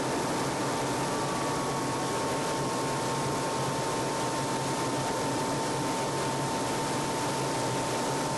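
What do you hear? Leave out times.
Propeller-driven light aircraft's engine running steadily at high power, heard loud from inside the cockpit, with a steady high whine throughout and a fainter whine above it that comes and goes and drifts slightly in pitch.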